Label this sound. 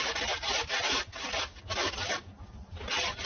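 shovel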